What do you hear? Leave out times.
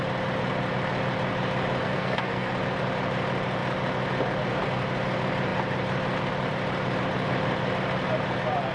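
Steady hum of an idling engine.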